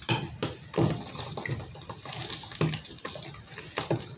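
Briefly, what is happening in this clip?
A metal fork clicking and scraping against a pan while turning pieces of chicken frying in it: a run of irregular light taps and knocks.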